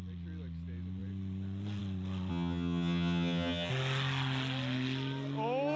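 Lifted Smart Car's small engine revving hard under throttle, its pitch climbing slowly and then holding as it gets louder. A hiss of snow thrown up by the spinning tyres builds through the middle. Voices start near the end.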